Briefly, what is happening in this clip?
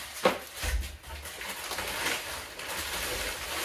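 Plastic shrink wrap crinkling and tearing as it is pulled off a cardboard box.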